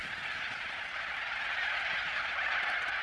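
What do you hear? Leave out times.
A huge flock of little corellas calling all at once, a continuous dense din of overlapping calls.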